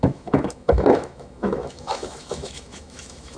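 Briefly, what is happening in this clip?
A sealed cardboard trading-card hobby box being picked up and handled: scattered knocks and taps.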